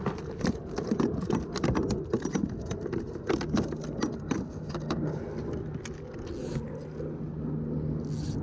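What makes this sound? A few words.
clicking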